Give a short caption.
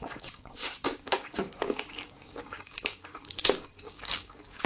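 Close-miked mouth sounds of a person eating king crab meat.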